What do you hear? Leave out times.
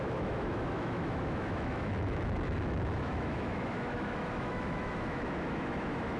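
Brushless electric motor and 6x5 pusher propeller of an AXN foam RC plane in flight, a whine made of several tones that drift up and down in pitch with the throttle, under loud wind rush on the onboard keychain camera's microphone.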